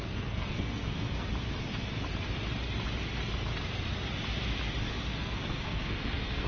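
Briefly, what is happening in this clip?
Steady wind noise on the microphone outdoors, even throughout, with a few faint clicks.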